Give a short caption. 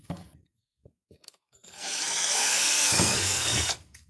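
Electric drill boring a hole through the wall of a 125 mm PVC pipe.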